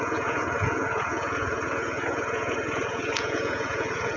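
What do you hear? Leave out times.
A vehicle engine running steadily at a low speed, with road noise.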